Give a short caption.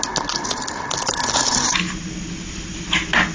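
A small cardboard box's seal being picked and torn open by hand.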